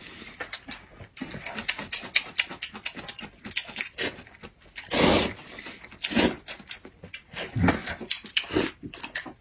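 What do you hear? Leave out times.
A person eating noodles in broth: repeated loud, wet slurps at irregular intervals with chewing between them.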